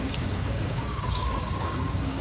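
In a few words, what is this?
animal call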